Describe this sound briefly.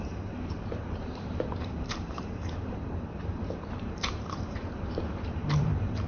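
Close-up chewing of fried noodles with small clicks throughout.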